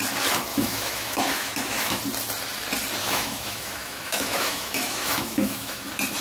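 Wooden spatula stirring and scraping through veg Manchurian balls in thick sauce in a hot frying pan, the sauce sizzling steadily under a dozen or so irregular scraping strokes.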